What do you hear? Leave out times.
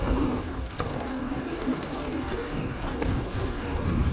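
2021 Giant Trance X mountain bike rolling down a dirt trail: the tyres rumble on packed dirt and gravel and the bike rattles over bumps, with wind buffeting the microphone.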